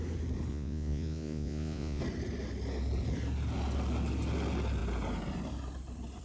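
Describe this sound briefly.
Snowplow pickup truck driving past while plowing snow.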